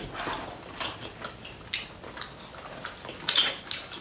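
Close-miked mouth sounds of eating: chewing and small wet clicks of a burger and fries meal, with one louder click a little past three and a half seconds in.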